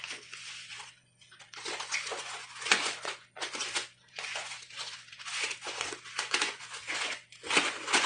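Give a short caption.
Paper banknotes crinkling and rustling in irregular bursts as a capuchin monkey crumples and rolls them in its hands.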